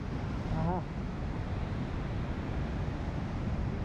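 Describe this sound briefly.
Steady rushing wind noise on the microphone of a camera riding on a moving motorcycle.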